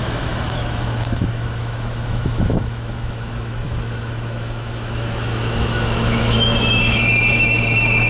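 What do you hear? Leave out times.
SEPTA electric commuter train pulling in alongside the platform and braking to a stop.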